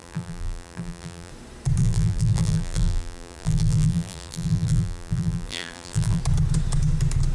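Typing on a laptop keyboard: runs of quick keystroke clicks over a dull low thudding, in bursts with short pauses.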